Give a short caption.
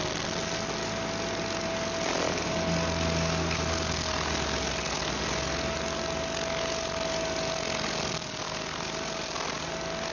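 Toro STX-38 stump grinder running under load, its cutter wheel grinding into a tree stump. Loud, continuous engine and cutting noise with a steady whine throughout.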